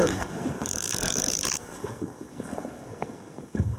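Fly reel's click-and-pawl drag buzzing for about a second as a hooked trout pulls line off the spool, followed by a few faint clicks.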